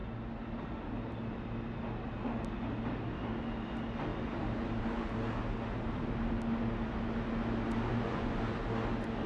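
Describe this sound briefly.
R160 subway train pulling into the station alongside the platform: a steady rumble of wheels on rail with a low hum and a thin high motor whine, growing gradually louder as the cars pass.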